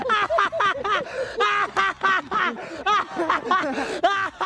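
A man laughing loudly, a fast run of high-pitched 'ha-ha-ha' laughs, several a second, without a break.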